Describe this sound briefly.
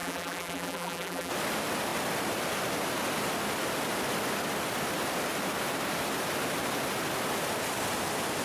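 Torrent of a mountain river and waterfall in a narrow rock gorge, high after a rainstorm: a loud, steady rush of water.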